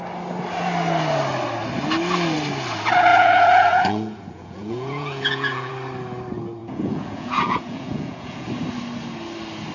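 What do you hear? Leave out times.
Cars driving a cone slalom at speed: engines revving hard, pitch climbing and dropping through gear changes and lifts, with tyres squealing through the tight turns several times. The sound breaks off abruptly a few times as one run gives way to another.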